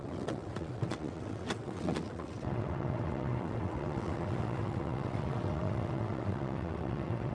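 A few sharp clicks and knocks in a truck cab, then a truck engine running steadily with a low rumble and a held hum.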